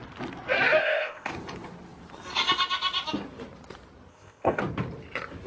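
Goat bleating twice, two loud calls about two seconds apart. A few short knocks and rustling follow near the end.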